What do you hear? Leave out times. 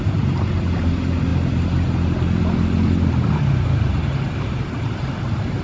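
An engine running steadily at a low pitch.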